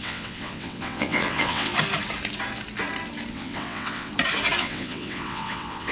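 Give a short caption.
Crab cakes sizzling in a frying pan while a metal spatula scrapes and clinks against the pan, lifting them out.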